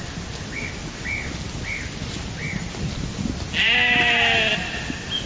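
A sheep bleating once, about three and a half seconds in: a single drawn-out, wavering call that drops in pitch at its end.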